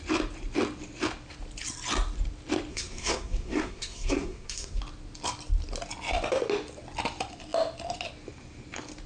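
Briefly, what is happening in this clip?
Freezer frost being bitten and chewed close up.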